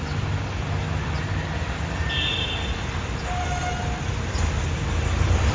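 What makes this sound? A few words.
traffic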